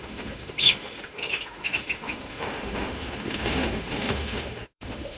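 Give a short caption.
Budgerigars at a feeding bowl: wings fluttering and rustling, with a few short, sharp high chirps.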